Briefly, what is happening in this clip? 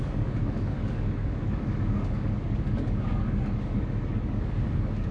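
Steady low rumble of a classic car's engine and road noise while cruising slowly, heard from inside the car.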